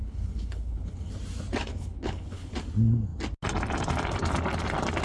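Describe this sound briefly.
A few light clicks and taps as a plastic kimchi container is handled on a table, over a low steady hum.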